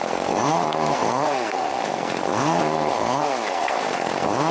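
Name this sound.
chainsaw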